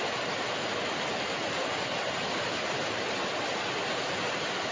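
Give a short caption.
Waterfall spilling down a rock face into a pool: a steady, unbroken rush of falling water.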